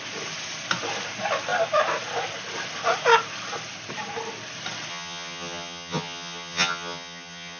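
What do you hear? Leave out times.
Chicken pieces frying in hot oil and masala in a metal pot, sizzling steadily while a steel spoon stirs and scrapes through them, the chicken being sautéed (bhuna) in the spices.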